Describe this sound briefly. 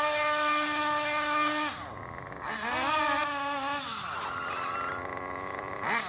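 Nitro RC car's small glow-fuel engine running hard on a trial run after needle tuning, revving up and dropping back over and over in a high buzzing whine. In places the throttle is blipped in short choppy bursts.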